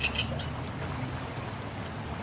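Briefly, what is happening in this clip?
Bird chirping in two bouts of quick, repeated short calls over a steady hiss.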